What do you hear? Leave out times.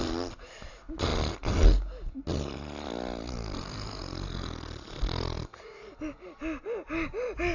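Puppet-film soundtrack.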